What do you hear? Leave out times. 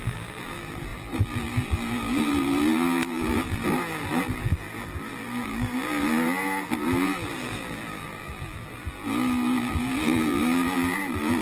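Race quad's engine heard onboard, revving hard and easing off again and again as the quad accelerates and brakes around the track. A few sharp knocks stand out above it.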